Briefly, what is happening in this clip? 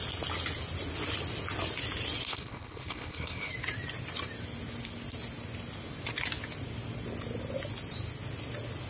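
Scattered small clicks and snaps of twigs and dry leaf litter underfoot and under hand on a forest floor, over a steady high hiss, with an occasional bird chirp.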